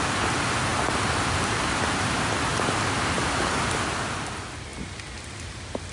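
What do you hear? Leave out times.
Steady rain falling on wet ground and foliage, with scattered drip ticks.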